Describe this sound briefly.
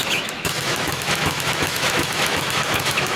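Speed bag being punched in a fast, continuous rattle against its overhead rebound platform.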